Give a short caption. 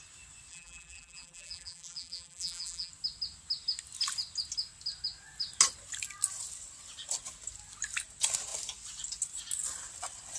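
Pounded crab liquid trickling through a metal strainer into a basin.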